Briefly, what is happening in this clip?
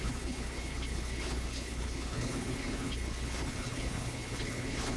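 Steady hiss of an old VHS camcorder recording with a low electrical hum and a faint high steady whine, broken only by a few faint light ticks.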